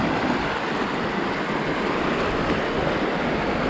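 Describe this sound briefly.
River rapids: whitewater rushing steadily over rock ledges close by.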